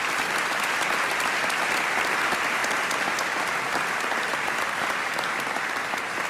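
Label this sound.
applause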